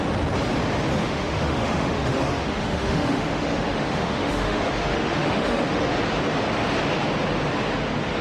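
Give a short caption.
Sotetsu electric commuter train pulling out over the station's points, its wheels running on the rails with a steady rail noise.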